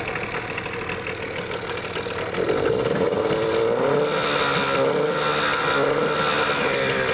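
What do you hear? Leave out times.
Parsun 15 hp outboard motor running with its cowling off, a steady engine sound.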